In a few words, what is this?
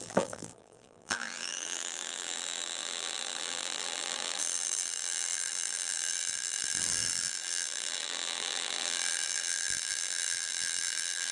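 circular saw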